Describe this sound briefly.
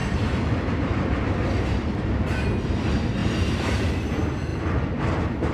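Freight train of hopper cars rolling past.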